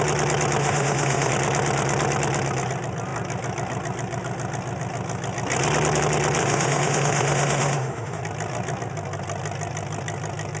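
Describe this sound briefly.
Demolition derby truck's engine heard from on board.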